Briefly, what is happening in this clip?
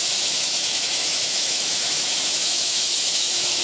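Steady, loud hiss of jet aircraft engine noise on an airport apron.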